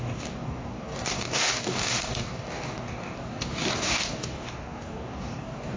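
Rustling and scraping handling noise as new sneakers are moved about in their cardboard shoebox, in two short bursts, about a second in and again around four seconds.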